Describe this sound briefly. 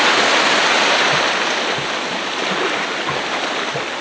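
Ocean waves breaking on a beach. The sound fades in from silence.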